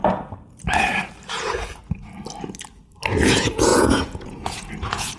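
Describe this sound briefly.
A person eating jjajangmyeon noodles in black bean sauce close to the microphone: steady wet chewing.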